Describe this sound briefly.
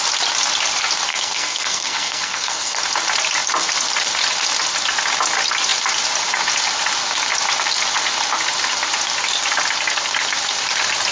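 Battered black locust ('acacia') flower clusters deep-frying in hot oil.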